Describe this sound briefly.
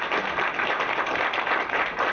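Audience applauding.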